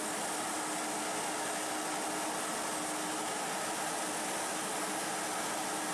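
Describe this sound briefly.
CNC router's HSD spindle running and its bit engraving a design into an MDF board.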